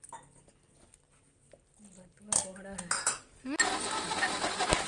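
A few metal clinks and knocks of a stainless-steel bowl being handled as batter is scraped out of it, about halfway through. They are followed by a steady rushing noise over the last part.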